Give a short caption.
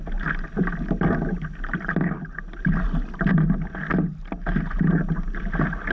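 Water sloshing and slapping against the nose of a stand-up paddleboard, heard close up at water level, in a steady run of irregular splashes.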